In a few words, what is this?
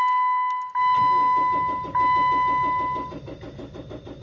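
starter motor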